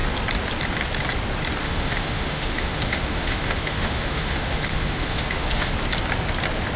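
Six-car N gauge Blue Pullman model train running along the track: faint, irregular light clicks several times a second as its wheels pass over rail joints and points, over a steady hiss.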